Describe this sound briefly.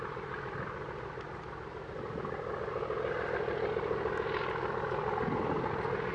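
A pair of English Electric Class 37 diesel locomotives working a passenger train under power, their engine note swelling as they approach.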